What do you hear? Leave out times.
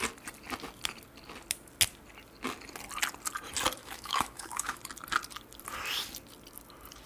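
Crunchy bites into a breaded fried chicken leg's crisp coating, with chewing in between, close to the microphone. The crunches come irregularly, some much louder than others.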